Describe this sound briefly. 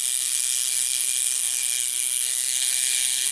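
Tattoo machine buzzing steadily as the needle works into skin.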